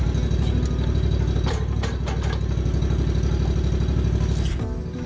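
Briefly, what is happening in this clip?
Exmark commercial walk-behind mower's engine running steadily with a fast low pulse as the mower is walked down metal loading ramps.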